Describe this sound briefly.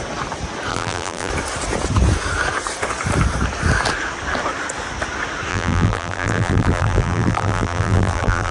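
Uneven footsteps on a dry dirt-and-stone hillside path, scuffing along at a climbing pace.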